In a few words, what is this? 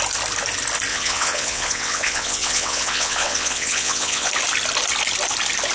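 water trickle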